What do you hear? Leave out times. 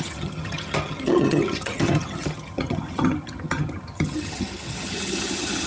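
Kitchen tap running steadily into a plastic colander in a stainless steel sink.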